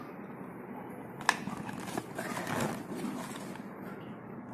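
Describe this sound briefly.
A cardboard cream carton being handled and turned over in the hands.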